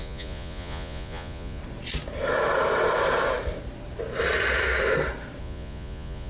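A lighter clicks once, then a hissing pull of breath lasts about a second as a small pipe is lit and drawn on. About a second later comes a long breath out.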